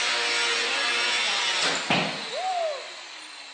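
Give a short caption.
Angle grinder grinding metal with a loud, steady whine.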